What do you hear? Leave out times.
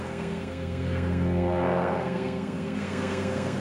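Single-engine propeller plane flying low past, its engine drone swelling and fading.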